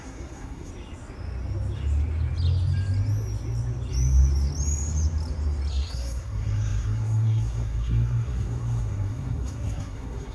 Tallinn, Oismae - saturday morning ambience
saturday morning soundscape in front of a building block in oismae, tallinn.